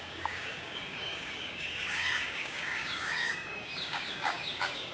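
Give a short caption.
A flock of birds calling over one another.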